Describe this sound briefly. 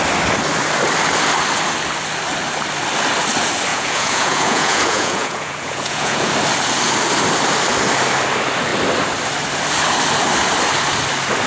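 Small sea waves breaking and washing up on a sandy beach.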